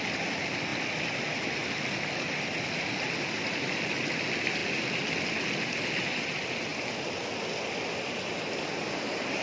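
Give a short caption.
Mountain stream water running steadily over rock, an even rushing with no breaks.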